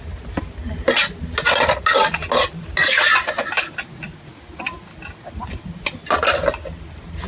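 Metal spoon scraping and clanking against a stainless steel wok: a quick run of clanks about a second in, a longer scrape just after, and a few more knocks later.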